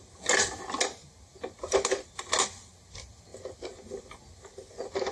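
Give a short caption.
Irregular plastic clicks and clattering knocks from an old late-1970s 'Run Yourself Ragged' toy game being worked, as its repaired plastic track is tested.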